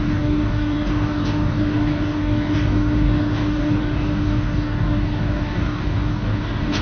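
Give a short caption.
A steady machine hum with low rumble and a constant mid-pitched tone.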